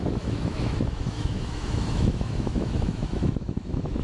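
Open-sided parking lot tram rolling along, its steady rumble mixed with wind buffeting the microphone.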